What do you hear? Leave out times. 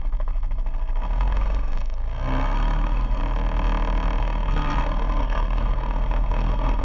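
Quad bike engine running under way, its revs rising and falling several times with the throttle.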